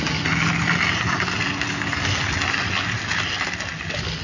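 Maruti Suzuki Alto hatchback's small three-cylinder petrol engine driving off along a rough road, a steady hum with tyre noise, fading a little near the end as the car moves away.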